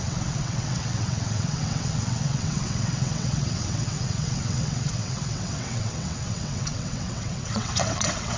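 A steady low hum of outdoor background with light water sounds from macaques wading and swimming in a shallow pond. A few short, sharp splash-like sounds come about seven and a half seconds in, the loudest of them just before the end.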